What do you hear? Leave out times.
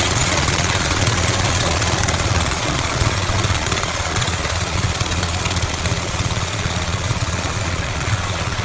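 A Ferguson 35 petrol/TVO tractor and the McCormick baler's own small petrol engine running together, a steady, loud engine drone as the baler picks up and works straw.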